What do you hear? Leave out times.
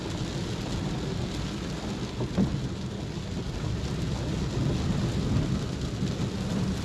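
Heavy rain on a vehicle, heard from inside the cabin.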